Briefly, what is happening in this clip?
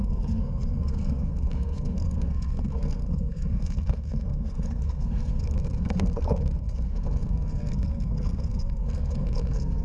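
Steady, loud rumble of wind and rough ground on a moving microphone while a cyclocross bike is ridden off-road, with a few brief clicks and rattles.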